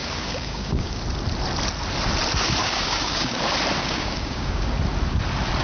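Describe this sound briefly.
Small waves breaking and washing up a seaweed-covered beach.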